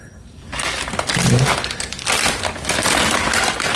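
Plastic bird-food packet crinkling as it is handled in the hands, starting about a second in and going on as a dense irregular crackle.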